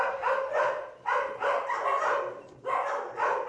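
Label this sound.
dog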